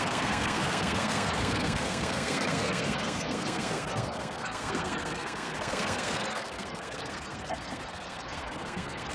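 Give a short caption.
Sea surf.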